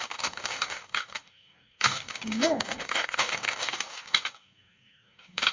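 Coloring utensils clattering against each other and the wire-mesh pencil cup they are rummaged through, in two spells of dense rattling, the second stopping about three-quarters of the way in, with one short click near the end.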